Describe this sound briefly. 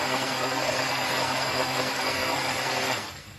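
Countertop blender running steadily at high speed, liquefying tomatoes, garlic and chipotle chilies in water into a sauce.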